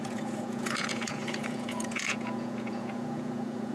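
A few faint clicks and rustles of small parts being handled inside an opened micro projector, over a steady low hum.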